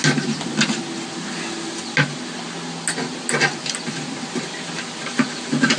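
Scattered light clicks and taps of plastic Lego bricks being handled and pressed onto a Lego model, the sharpest about two seconds in.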